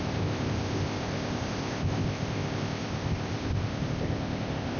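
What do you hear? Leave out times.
Steady rushing of water, with a low, uneven rumble of wind on the microphone.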